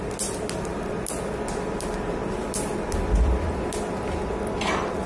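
Whole spices (dried chillies, fennel and cumin seeds, peppercorns, star anise) dry-toasting without oil in a hot nonstick pan. They give scattered, irregular sharp crackles and ticks over a steady background hum, with a soft low bump a little past halfway.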